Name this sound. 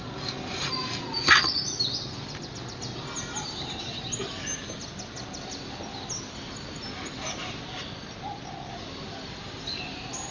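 rooster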